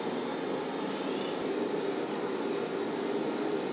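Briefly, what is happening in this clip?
A steady, even mechanical rumble that carries on unbroken through the whole stretch, with a few faint ticks.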